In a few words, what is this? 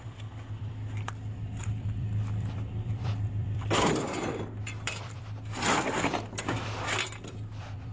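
scrap metal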